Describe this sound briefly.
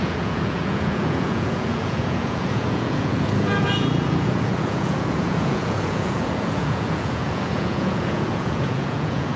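Busy city street traffic: cars and motorbikes running and passing in a steady roar of engine and tyre noise.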